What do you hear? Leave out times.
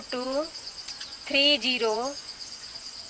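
Crickets chirring in a steady high trill, heard under a woman's voice that speaks in four short, separate bursts.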